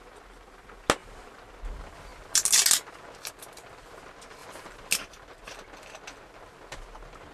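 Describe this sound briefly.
Heavy rain falling steadily on a small camper's roof and window.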